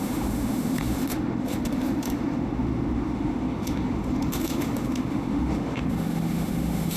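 Scattered small clicks and taps of plastic Z scale model train cars as a cat bites and paws them, with the sharpest clatter near the end as the cars are knocked about, over a steady low hum.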